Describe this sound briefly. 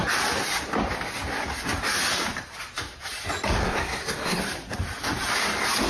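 Large cardboard sheets being handled and folded around a plywood shipping crate: rustling, flexing and scraping, with scattered knocks and thumps.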